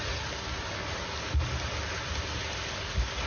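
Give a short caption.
Apple slices sizzling steadily in a frying pan as they caramelise.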